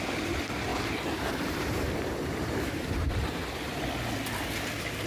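Steady rushing of a shallow river flowing, with a faint low knock about three seconds in.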